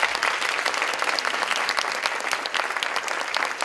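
Audience applauding: many people clapping together in a steady wash of claps.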